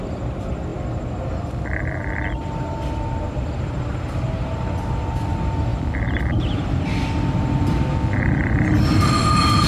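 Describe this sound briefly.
Diesel-electric locomotive CC 201 hauling a passenger train, its engine rumble growing steadily louder as it approaches.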